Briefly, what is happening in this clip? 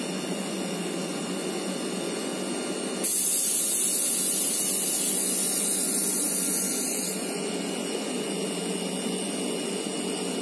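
Train 18 electric trainset's onboard equipment running with a steady hum and whir while the train stands.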